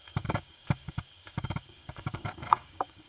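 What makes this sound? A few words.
knocks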